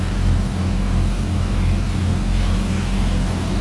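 A cruise boat's engine running steadily with a low drone, over the rush of the churning wake.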